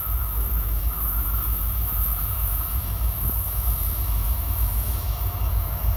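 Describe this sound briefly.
Union Pacific diesel locomotives hauling a hopper train approach on a curve, giving a steady heavy low rumble.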